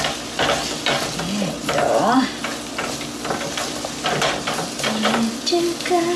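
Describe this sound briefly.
A spatula stirring and scraping diced potatoes in a frying pan, a run of short clicks and scrapes.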